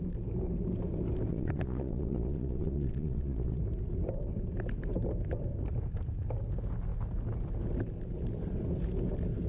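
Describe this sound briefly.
Cyclocross bike ridden fast off-road, its tyres and frame rattling over rough ground, with a steady rush of wind on the microphone. Sharp knocks from bumps come here and there, a few of them about a third and half way through.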